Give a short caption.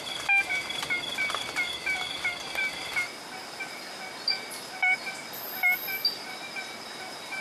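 Green treefrogs calling in two recordings.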